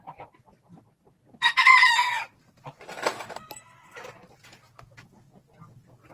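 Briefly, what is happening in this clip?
Backyard chickens clucking faintly.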